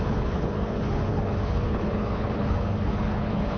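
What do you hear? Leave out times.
Motorboat engine running steadily at speed, a constant low drone, with wind and water rushing past the moving boat.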